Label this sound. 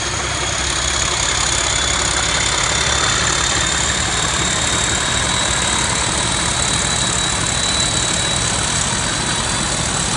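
diesel locomotive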